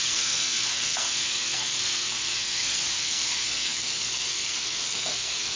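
Chicken tenders sizzling steadily as they pan-sear in oil in a skillet, with a few light knocks of a utensil stirring pasta in a pot.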